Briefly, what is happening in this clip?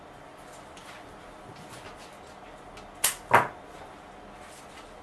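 Scissors snipping through a plant stem: two sharp cuts in quick succession.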